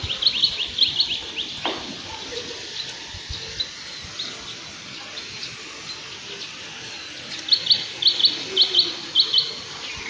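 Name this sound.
bird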